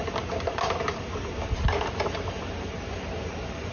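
A few light clicks and taps of hard plastic as a toy Blackhawk helicopter model is handled and turned, the sharpest click about a second in and a duller knock just before two seconds in.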